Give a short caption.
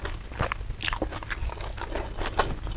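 A person chewing a mouthful of food close to a clip-on microphone, with a dense run of short, sharp clicks and crunches from the chewing.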